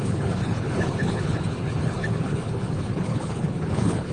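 Truck engine running steadily under way, with road noise, heard from inside the cab.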